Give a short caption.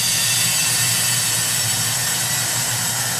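Air hissing into an evacuated glass vacuum bell jar as the pressure is let back in.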